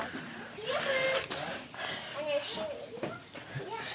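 Indistinct voices talking quietly, with a couple of light knocks.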